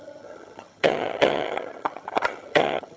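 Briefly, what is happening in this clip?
Airsoft Glock pistol firing a string of sharp shots that echo in a small room.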